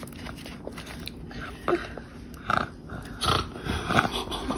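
A toddler eating a frosted cupcake: a few short, soft mouth sounds of biting and chewing, starting about two seconds in.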